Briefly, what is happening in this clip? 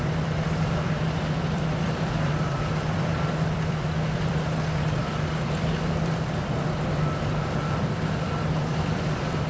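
John Deere T670i combine harvester running steadily while cutting flat oats: a constant engine hum under an even rush of threshing and header machinery noise.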